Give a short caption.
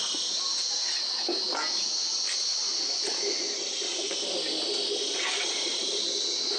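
A few sharp chops of a khukuri blade through buffalo skin and bone into a wooden chopping stump, spaced irregularly, over a steady high chorus of insects.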